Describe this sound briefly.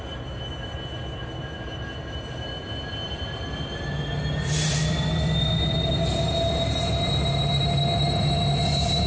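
Norfolk Southern diesel-electric locomotives rolling slowly past at close range.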